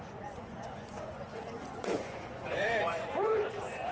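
A baseball pitch popping into the catcher's leather mitt with one sharp crack about two seconds in. Players' voices then call out loudly.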